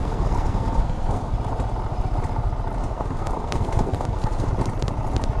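Yamaha R15 V3 motorcycle riding slowly over a rough stone-paved track: its single-cylinder engine runs steadily under a dense low rumble, with scattered clicks and clatter from the bike jolting over the stones.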